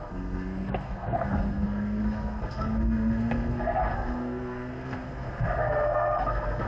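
BMW E46 325xi's inline-six engine running under hard driving, its pitch stepping up and dipping with the throttle, while the tires squeal in short bursts through the corners. The squeals come near the start, about three and a half seconds in, and loudest about five and a half seconds in.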